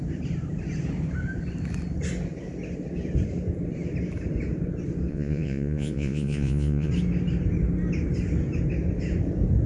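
Small birds chirping in short, scattered calls, busiest about two-thirds of the way through, over a steady low background rumble.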